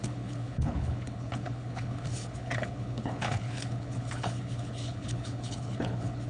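Cardstock and paper embellishments being handled and pressed down on a scrapbook layout: light rustles and taps, with one sharper thump about half a second in, over a steady low hum.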